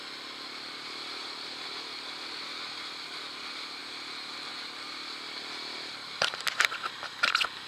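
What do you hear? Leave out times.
Quad ATV engine running steadily as the bike rides a rough, wet dirt trail.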